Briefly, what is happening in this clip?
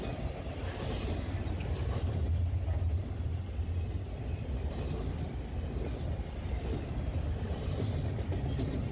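Freight train cars rolling past on the BNSF main line.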